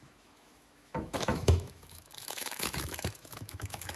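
Loud crinkling and crackling handling noise that starts abruptly about a second in and goes on in irregular bursts, with a heavy thump soon after it starts.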